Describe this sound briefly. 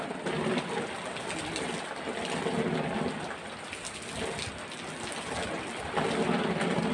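Heavy rain falling steadily in a thunderstorm.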